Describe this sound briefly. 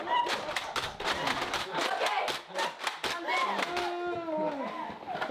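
Excited shouting, shrieking and laughing voices in a toy foam-dart blaster fight, broken by many sharp clicks and snaps of the blasters being fired and worked.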